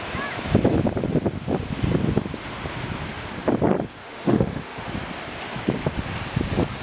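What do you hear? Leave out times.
Surf washing over a rocky shore, with irregular gusts of wind buffeting the microphone.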